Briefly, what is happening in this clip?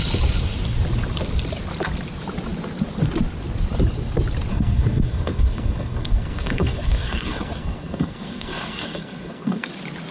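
Wind buffeting the microphone and water lapping against a small fishing boat, with scattered light clicks and taps.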